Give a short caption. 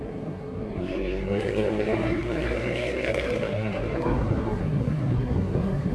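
Honda GTR 150's small single-cylinder engine pulling up through the gears on the road.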